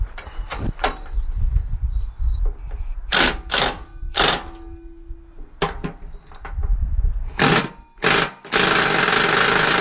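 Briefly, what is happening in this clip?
Impact wrench hammering in several short bursts.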